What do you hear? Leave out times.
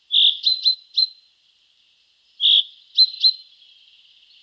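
Birdsong.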